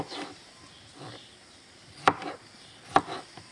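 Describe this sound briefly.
Kitchen knife cutting raw potatoes on a wooden chopping board.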